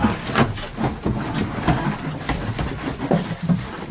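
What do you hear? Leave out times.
A sow grunting and eating with her head in a plastic feed bucket, the bucket giving several sharp knocks.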